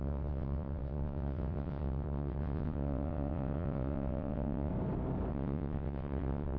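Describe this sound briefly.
Moto Guzzi V100 Mandello's transverse V-twin under hard acceleration in fourth gear.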